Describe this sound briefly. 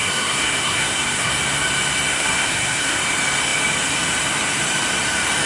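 Three-layer, two-screw bubble wrap film machine running: a steady mechanical din with several high-pitched tones held steady over it.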